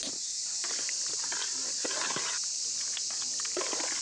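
A hammer cracks an almond shell on a flat stone with one sharp knock, followed by scattered lighter knocks and clicks, over a steady high hiss.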